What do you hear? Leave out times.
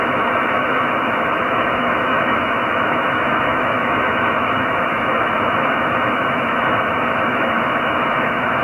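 Steady hiss of band noise from a shortwave amateur transceiver's speaker, the receiver tuned to 15-metre upper sideband, with no voice coming through. The hiss is cut off sharply above the narrow sideband filter, with a couple of faint clicks.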